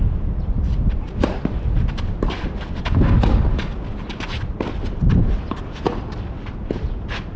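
Tennis rally: a string of sharp knocks from the ball being struck by the racquets and bouncing on the court, roughly every second, mixed with the player's footsteps and shuffles, over a low rumble.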